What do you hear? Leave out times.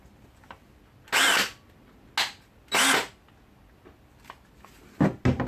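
DeWALT DCD731C2 14.4 V cordless drill driver run briefly.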